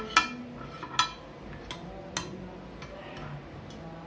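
A metal spoon clinking and knocking against a bowl and a glass baking dish while tomato sauce is scraped out into the dish: about five sharp clinks with a short ring, the two loudest in the first second and a half.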